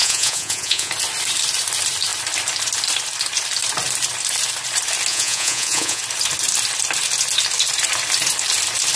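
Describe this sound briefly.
Frozen dumplings pan-frying in oil in a nonstick frying pan.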